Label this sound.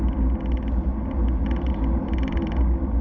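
wind noise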